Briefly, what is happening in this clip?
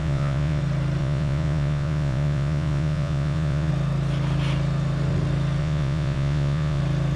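Small engine of a ride-on, lawnmower-like machine running steadily at a constant speed, a steady low hum.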